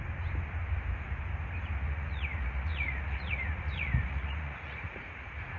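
A bird calling four falling whistled notes in quick succession, a little over two seconds in, over a steady low outdoor rumble.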